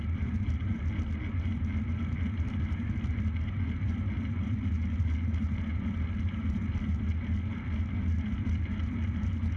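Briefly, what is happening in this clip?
Steady, loud rushing of wind and rolling tyres on a camera moving at speed behind a track bicycle, with a constant low hum and no breaks.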